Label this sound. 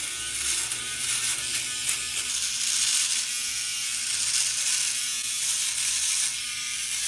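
electric trimmer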